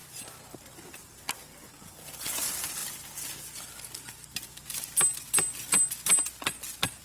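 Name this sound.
digging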